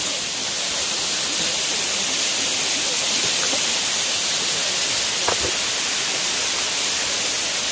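Steady rushing of a waterfall pouring down a rock face, cutting off suddenly near the end.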